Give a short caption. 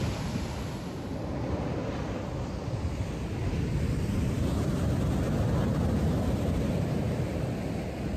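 Sea waves breaking on a pebble beach.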